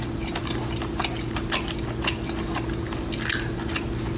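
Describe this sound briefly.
Close-miked eating: quiet chewing, wet smacks and scattered small clicks as sauce-covered seafood shells are pulled apart and the meat is eaten, with a few sharper clicks now and then. A faint steady hum runs underneath.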